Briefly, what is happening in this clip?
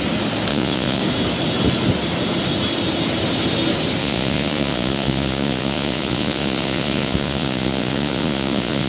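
Floodwater rushing over a reservoir spillway crest: a loud, steady rush of water that does not let up.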